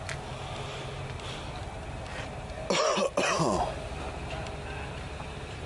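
A person clears their throat in two quick parts about two and a half seconds in, the pitch sliding down, over a steady low hum.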